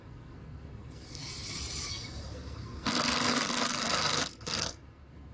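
Cordless 1/4-inch impact driver driving a long screw into a plastic mudguard. It spins the screw in quietly, then hammers loudly for about a second and a half to seat it, then gives one short final burst.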